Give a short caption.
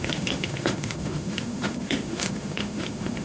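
Close-miked mouth sounds of chewing a thick, not fully thawed chocolate cup pudding: many small wet clicks and smacks.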